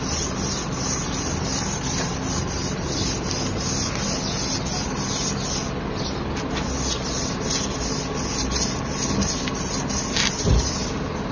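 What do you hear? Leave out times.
Small wire brush scrubbing back and forth over a rough concrete wall top in quick, repeated scraping strokes.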